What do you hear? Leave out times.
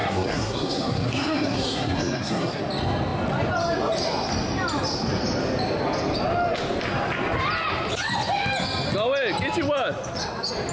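Basketball bouncing on a hardwood gym floor during play, with indistinct voices of players and spectators echoing in the hall.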